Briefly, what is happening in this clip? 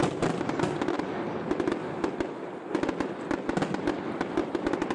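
Fireworks display.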